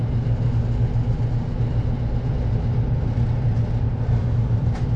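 Steady low machine hum, with a short rattle near the end.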